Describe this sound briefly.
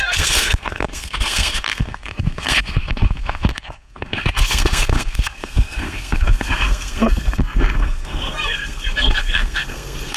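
Seawater splashing and gurgling around a camera dipped over the side of a boat, with many sharp knocks and splashes and stretches of muffled underwater rushing.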